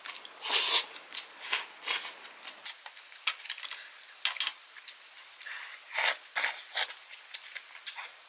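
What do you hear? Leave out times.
Close-up eating sounds of a person eating hot dumpling hot pot: many short wet mouth clicks and smacks of chewing, with several brief slurps or breathy hisses.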